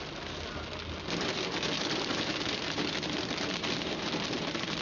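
Heavy rain on a car's roof and windshield, heard from inside the cabin over low road rumble. About a second in, the rain turns louder and denser, with many small drop impacts.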